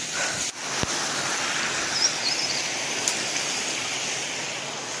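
Steady outdoor rushing noise, with a single sharp knock about a second in.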